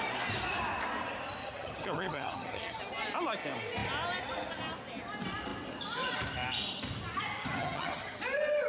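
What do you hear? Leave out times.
A basketball game in a gym: a ball bouncing on the hardwood court with scattered sharp impacts, under players and coaches calling out, all echoing in the hall.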